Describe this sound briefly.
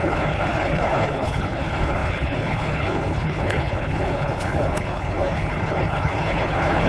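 Electric passenger train at speed heard from inside the coach.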